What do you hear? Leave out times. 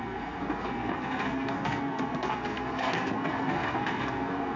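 Truck-mounted material handler (grapple loader) working with its engine running steadily, with bursts of cracking and splintering as the grapple grabs and crushes a pile of wood and household debris, a few times over.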